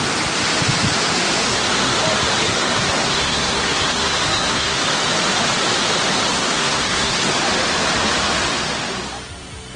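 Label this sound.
waterfall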